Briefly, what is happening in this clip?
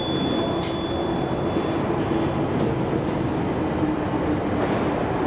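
Steady rumble of underground metro-station noise throughout.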